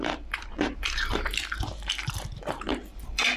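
Close-miked mouth sounds of biting and chewing chicken, with irregular crunchy crackles several times a second.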